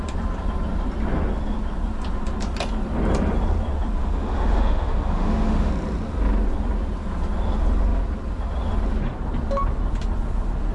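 Fishing boat's engine running steadily, a low rumble heard inside the wheelhouse, with scattered light clicks and knocks over it.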